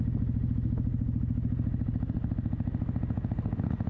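Motorcycle engine running at a steady cruising speed, its exhaust pulsing evenly, with a brief dip in level near the end.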